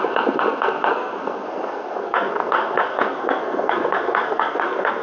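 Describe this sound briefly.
Distant New Year's celebration bangs.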